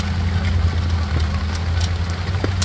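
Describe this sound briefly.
A steady, low engine drone from a distant vehicle or aircraft, with faint crackling from a small wood fire.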